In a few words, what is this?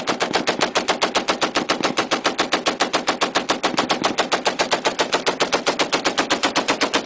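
machine gun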